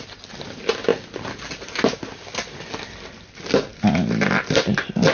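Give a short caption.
Bubble wrap crinkling and rustling in irregular sharp crackles as it is cut with a knife and pulled off a boxed vinyl figure by hand.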